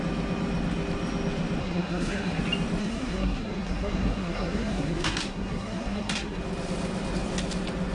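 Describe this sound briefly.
Interior running noise of a VDL SB200 single-decker bus under way.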